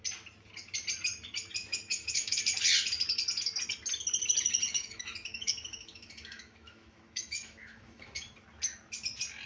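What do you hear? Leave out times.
Caged Java sparrows chirping.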